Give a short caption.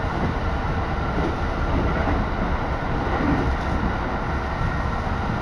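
Cabin noise of a Joetsu Line local train running between stations: a steady rumble with the wheels knocking over rail joints now and then.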